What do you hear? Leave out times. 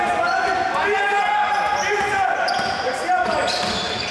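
Live sound of an indoor basketball game on a hardwood court: a basketball bouncing and players' raised voices calling out, echoing in a large gym.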